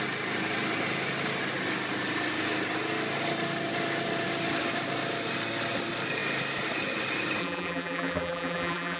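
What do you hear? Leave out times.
Kitfox light aircraft's piston engine catching on a choked cold start and running steadily with its propeller, heard from inside the cockpit.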